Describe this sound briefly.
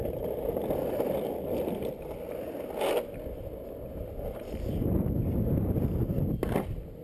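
Loaded Dancer longboard rolling on asphalt: a steady wheel rumble that swells and fades, broken by a few sharp clacks from the board.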